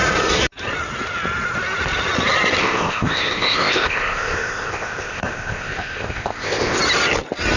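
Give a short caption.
Axial Wraith radio-controlled rock crawler's electric motor and gears whining, the pitch rising and falling again and again with the throttle.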